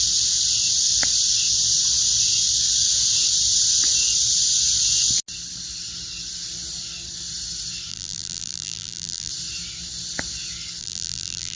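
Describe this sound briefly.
Outdoor ambience dominated by a steady, high-pitched chorus of insects, over a faint low rumble.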